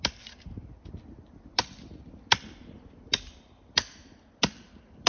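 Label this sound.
wood chopping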